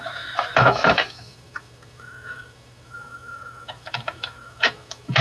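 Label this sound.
horn strobe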